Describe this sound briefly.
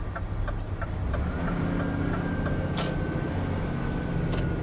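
Scania R520 truck's diesel engine running under way, with road noise. The engine pitch shifts up and down now and then.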